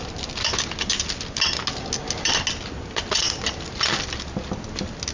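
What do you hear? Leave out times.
Small 3D-printed plastic parts of a Hoberman sphere clicking, tapping and rattling against each other as the last piece is fitted by hand: many faint scattered clicks.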